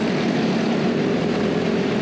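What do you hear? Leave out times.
Minibike's Predator 212cc single-cylinder four-stroke engine running steadily at high revs while cruising at about 40 mph, heard from onboard with a steady rush of wind and road noise.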